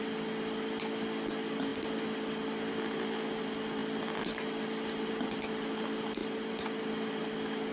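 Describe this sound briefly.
Computer mouse clicking at irregular intervals, singly and in quick pairs, over a steady low electrical hum.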